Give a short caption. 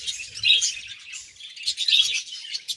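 A colony of budgerigars chattering and warbling together, a dense stream of quick chirps.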